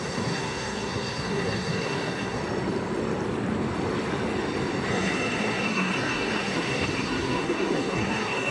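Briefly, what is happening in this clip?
Freight cars of a slow-moving mixed manifest train rolling by.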